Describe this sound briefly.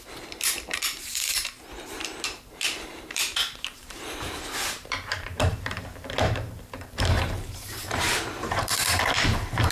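A few sharp clicks of metal tools being fitted together.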